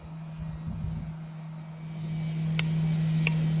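A click-type torque wrench breaks over with two sharp clicks, a 'click-clack', near the end, signalling that the saildrive's high-tensile stainless bolt has reached its set torque. A steady low hum runs underneath.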